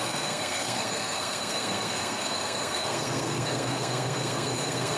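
Steady running noise of food-factory machinery, with a constant high-pitched whine. A lower hum joins about two and a half seconds in, and there are a couple of light clicks.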